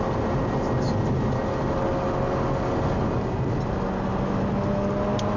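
Mazda RX-8's rotary engine heard from inside the cabin at track speed, a steady drone over road and wind noise, its pitch shifting a little about halfway through. A short click near the end.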